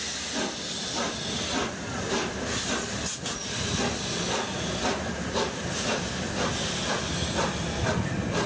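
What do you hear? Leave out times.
LNER Peppercorn A1 Pacific 60163 Tornado's three-cylinder steam locomotive starting away. A steady hiss of escaping steam gives way to slow exhaust chuffs that quicken as the train gathers speed.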